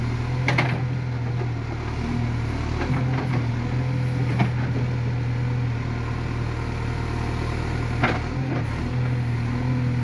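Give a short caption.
JCB 3CX backhoe loader's diesel engine running steadily under load while the backhoe digs and moves soil.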